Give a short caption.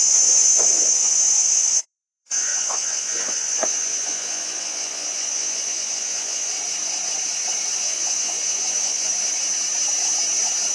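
Insect chorus, a steady high-pitched buzz.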